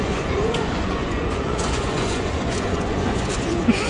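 Steady background hum of a shop with a faint, brief voice and a few light clicks.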